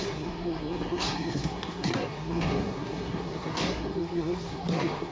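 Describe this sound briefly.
Metal bench scraper cutting and knocking on a stainless steel worktable.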